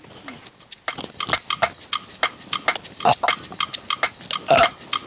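Footsteps of two people walking through tall grass: a run of irregular soft crunches and rustles, with a couple of louder steps about three and five seconds in.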